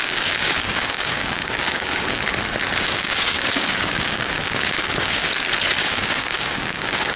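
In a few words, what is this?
campfire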